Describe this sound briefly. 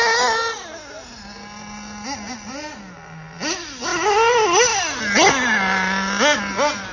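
Mugen MBX7R 1/8 off-road RC buggy's Picco P3R nitro engine revving up and down over and over as it laps the track, with quick throttle blips between runs.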